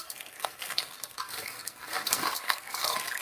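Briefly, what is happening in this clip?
Seasoned raw crabs being mixed in a basin, their shells clicking and clattering against each other and the basin in irregular, continual rattles.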